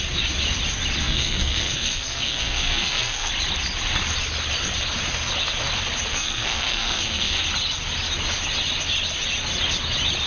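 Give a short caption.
A large flock of budgerigars chattering and twittering continuously, a dense steady din of many birds at once over a low rumble.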